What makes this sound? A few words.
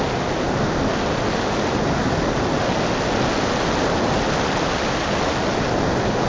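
wind noise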